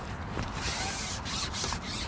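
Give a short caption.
Rustling and scraping handling noises with scattered sharp clicks and light knocks, over a steady low rumble.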